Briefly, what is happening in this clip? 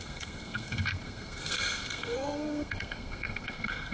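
Irregular clicks, crunches and sharp knocks of movement over rocky, twig-strewn forest ground.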